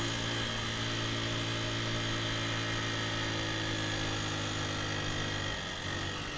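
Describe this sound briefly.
Small dirt bike engine running while riding, heard from on board.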